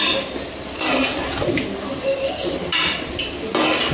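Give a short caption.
Metal spatula scraping and knocking against an aluminium cooking pot while stirring chicken pieces in curd, with several sharper clanks at irregular intervals.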